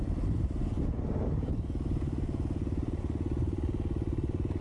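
Dirt bike engine running at low speed with wind rushing over the microphone; about two seconds in the engine settles into an even, steady putter.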